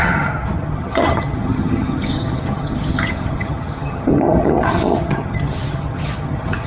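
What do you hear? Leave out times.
Kitchen water tap running, with glass handling.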